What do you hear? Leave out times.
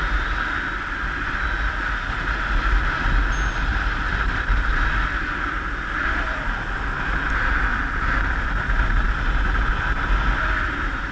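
Wind from flight under a paraglider rushing over the camera's microphone.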